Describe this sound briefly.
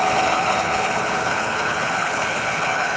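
Gomselmash Palesse 2U250A power unit working in the field with an Amazone planter: its engine runs steadily under load.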